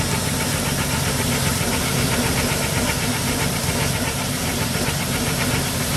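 Ford 300 inline-six engine of a 1980 Ford E-150 van running steadily, with a fast, even ticking beat.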